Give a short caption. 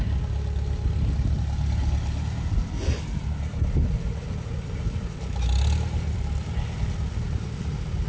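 1953 Farmall tractor's engine running steadily as it drags a grading implement over a dirt driveway, with wind rumbling on the microphone.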